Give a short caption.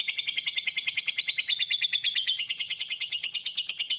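Lovebird ngekek: long runs of shrill, very rapid chattering notes.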